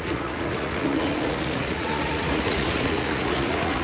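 Three coupled LEGO model trains running past on plastic track: a steady rolling rumble and motor hum, over the chatter of a crowd in a large hall.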